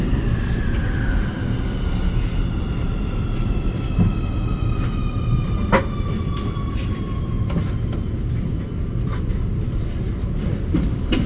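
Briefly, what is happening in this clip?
A Nuremberg U-Bahn train pulling in on the neighbouring platform track, its electric drive whine falling slowly in pitch as it brakes to a stop, over a steady low rumble.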